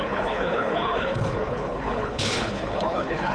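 A football being kicked on a grass pitch: a single dull thud about a second in, with a short sharp noise about a second later. Spectators' voices chatter around it.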